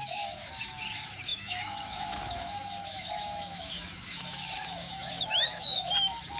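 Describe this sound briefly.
Aviary birds calling.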